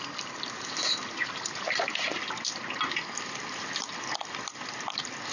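Hot oil sizzling and bubbling in a large iron wok as puli pitha deep-fry, stirred with a steel slotted ladle, with frequent sharp crackles and pops.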